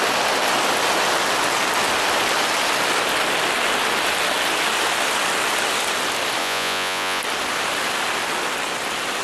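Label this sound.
sprinkler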